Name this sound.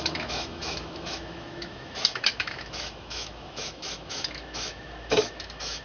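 spray can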